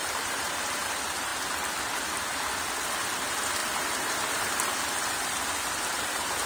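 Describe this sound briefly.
Steady rain falling, an even hiss with a few sharper drop ticks.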